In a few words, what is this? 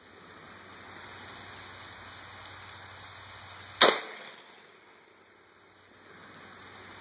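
rifle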